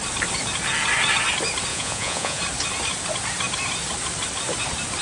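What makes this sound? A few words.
bird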